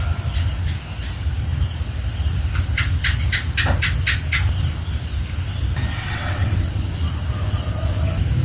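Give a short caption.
Steady high-pitched hiss over a low hum.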